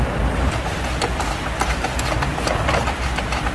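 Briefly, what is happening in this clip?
Scattered light knocks and clicks over a low steady hum.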